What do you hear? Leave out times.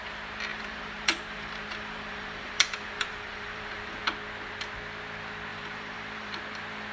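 Irregular light metallic clicks and taps of nuts, small parts and hand tools being handled while fitting hardware at a motorcycle's rear brake arm and axle.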